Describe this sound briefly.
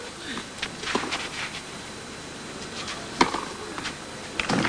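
Tennis ball struck back and forth in a rally.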